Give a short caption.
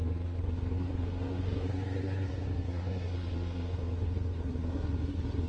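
Kawasaki Ninja 500R's parallel-twin engine running while riding, its pitch rising and falling several times as the revs change.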